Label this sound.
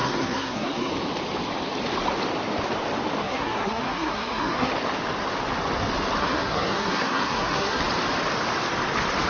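river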